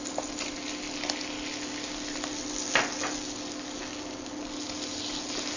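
A kokanee fillet frying in butter and garlic in a stainless steel pan, with a steady sizzle. A silicone spatula scrapes and taps the pan a few times as the fillet is lifted and flipped, the sharpest click about halfway through. A steady low hum runs underneath.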